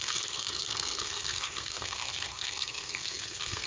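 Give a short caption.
Muddy floodwater flowing and trickling at the edge of a swollen river, a steady hiss of water, with a faint high steady tone for much of the time.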